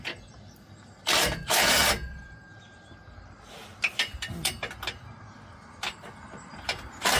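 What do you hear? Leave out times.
Irregular metallic clanks, clicks and knocks of hand tools and exhaust parts being worked on from underneath a squarebody Chevy pickup.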